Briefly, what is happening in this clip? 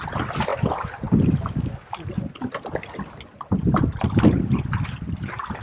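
Choppy river water lapping and splashing against the hull of a fishing kayak, with uneven low buffeting on the microphone throughout.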